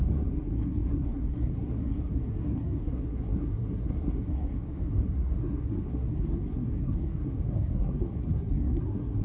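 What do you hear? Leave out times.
Steady low rumble of a car driving at road speed, heard from inside the cabin: engine and tyre noise with gentle swells in level.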